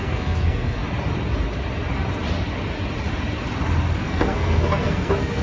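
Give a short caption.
Steady low rumble of airport terminal background noise, picked up on a carried phone's microphone.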